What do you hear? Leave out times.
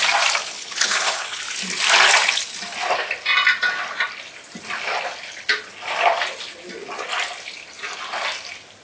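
Bare hands kneading and turning seasoned raw beef chunks in an enamel bowl: irregular wet squelching and slapping of meat.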